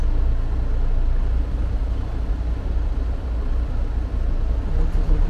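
Steady low rumble of a car heard from inside its cabin as it creeps along slowly: engine and road noise.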